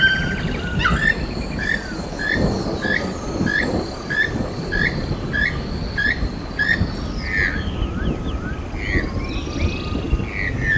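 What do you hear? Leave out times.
A sequence of toucan calls, one species after another. First comes a series of short calls over a steady high tone.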